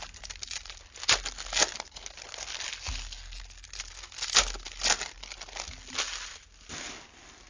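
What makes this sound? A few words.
card pack wrapper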